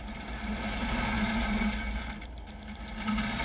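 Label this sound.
underwater drone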